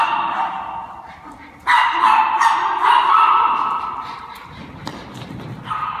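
Small dog barking in bursts of high-pitched yaps, each bark echoing in a large hall, with a lull of about two seconds before the barking resumes near the end.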